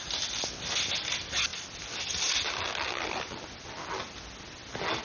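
Scattered soft rustling and scraping of cats moving about on a tatami mat with a cat-teaser toy, with a sharper scrape about two and a half seconds in and a few more near the end.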